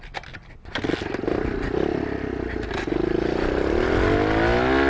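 Kawasaki KLX110 pit bike's small single-cylinder four-stroke engine being started: a few sharp clicks, then it catches about a second in and runs. From about three seconds in it revs up with a rising pitch as the bike pulls away.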